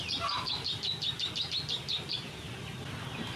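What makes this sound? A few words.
bird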